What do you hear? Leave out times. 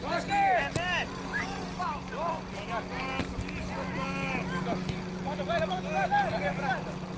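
Distant shouts and calls of players across a soccer field, short and unintelligible, over a steady low hum.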